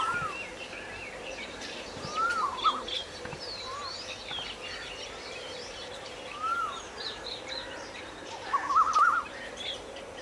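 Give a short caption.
Indian peacock calling.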